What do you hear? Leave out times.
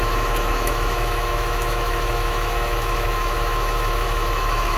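Diesel engine of a jet fuel tanker truck idling steadily.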